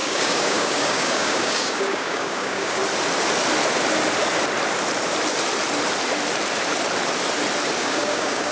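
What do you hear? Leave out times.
Water rushing steadily down an icy waterfall, heard from its base.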